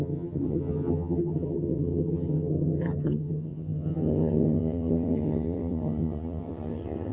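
Muffled churning and bubbling of water stirred by swimmers' kicking legs, heard through an underwater camera's microphone, with a brief crackle of bubbles about two and a half seconds in.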